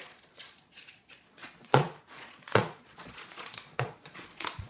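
Plastic packaging rustling as flat-pack baby changing table parts are handled, with about four sharp knocks spread across the few seconds.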